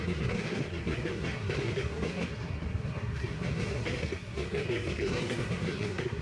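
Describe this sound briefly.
Coal hopper cars of a freight train rolling past: a steady rumble of steel wheels on rail.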